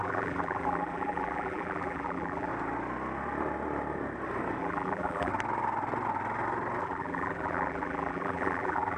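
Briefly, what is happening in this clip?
Off-road motorcycle engine running under way on a dirt trail, its note rising and falling with the throttle.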